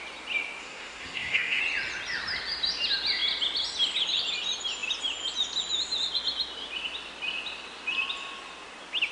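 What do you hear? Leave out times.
Small songbirds singing in a continuous chorus of rapid chirps and trills.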